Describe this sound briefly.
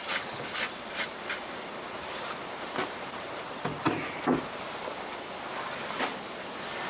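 Wooden birdhouse being knocked and tapped while the old moss nest is cleared out of it.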